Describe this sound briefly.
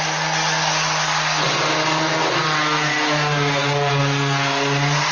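Electric random orbital sander running continuously on wooden slats, a steady motor hum with a whirring hiss, its pitch dipping and recovering a few times.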